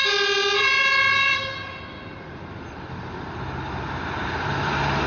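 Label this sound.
fire truck siren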